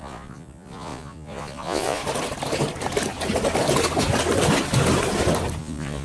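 Floodwater rushing and gurgling into a curb-side street drain inlet. It builds up about one and a half seconds in and eases off near the end.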